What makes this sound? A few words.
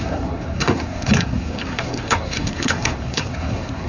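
computer parts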